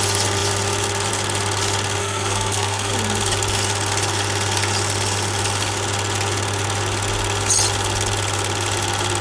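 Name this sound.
machine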